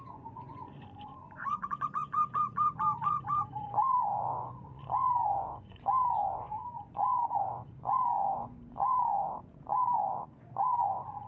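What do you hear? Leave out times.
Zebra dove (perkutut) cooing: repeated phrases of rolling, bubbling coos.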